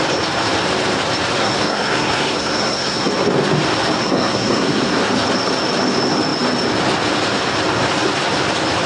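Workshop machinery running steadily: an even rushing noise with a thin high whine over it.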